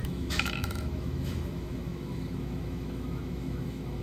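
A few light clicks and clatters of art supplies being handled on a table, about half a second in, over a steady low hum of store background noise.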